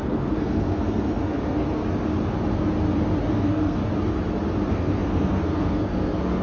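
Spray booth ventilation fans running steadily: a constant rush of air with a low hum under it.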